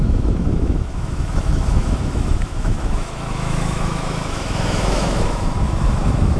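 KTM Duke 200 single-cylinder engine running at steady cruising speed, heard from the rider's position with heavy wind rush over the microphone.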